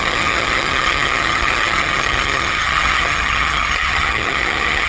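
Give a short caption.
Racing go-kart engine heard from an onboard camera, its pitch rising and falling as the kart accelerates and lifts through the corners, over a steady low rumble.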